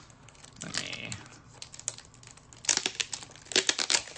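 Clear plastic packaging sleeve crinkling and crackling as it is peeled and pulled off a metal pen tin, in irregular bursts that are loudest about three and four seconds in.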